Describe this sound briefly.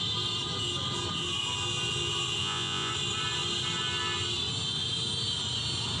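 Several car horns tooting and holding on and off over the steady noise of slow, dense city traffic with cars and motorcycles.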